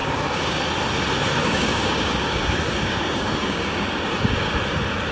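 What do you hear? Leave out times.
Electric-locomotive-hauled passenger train rolling away along the track: a steady rumble and rush of wheels on rails.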